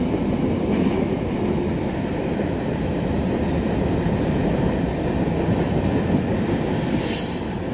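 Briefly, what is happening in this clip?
Freight cars of a long CN freight train (tank cars and hoppers) rolling past, a steady heavy rumble of steel wheels on rail.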